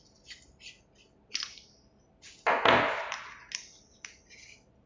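Hands handling and twisting a UniqueFire UF-T20 infrared flashlight against bubble wrap: scattered crinkles and clicks, with one louder rustling knock about three seconds in.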